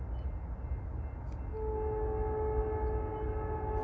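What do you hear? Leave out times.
Low rumble of an approaching CSX freight train.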